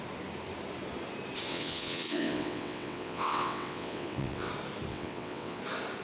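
A man's forceful hissing breath, loudest as one long exhale about one and a half seconds in, from working hard through double kettlebell front squats. About three and a half seconds in there is a short, sudden knock as the kettlebells are set down on the floor mat, followed by fainter puffs of hard breathing.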